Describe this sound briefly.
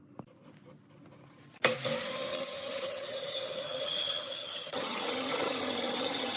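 A few light clicks.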